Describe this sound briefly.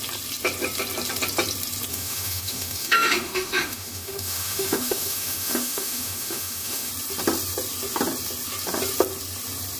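Sliced onions sizzling in hot oil in an aluminium pot, stirred with a slotted spatula that scrapes and taps against the pot.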